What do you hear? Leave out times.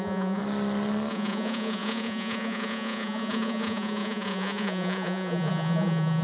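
A Dodge Ram pickup's Cummins turbo-diesel inline-six runs flat out under full load as the truck drags a pulling sled.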